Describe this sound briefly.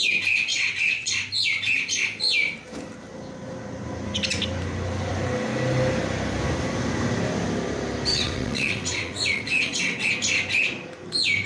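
Small caged parrots chirping in quick runs of sharp, high calls, in bouts.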